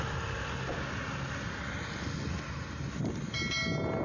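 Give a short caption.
Loaded truck driving away, its engine running steadily and easing off as it pulls into the distance.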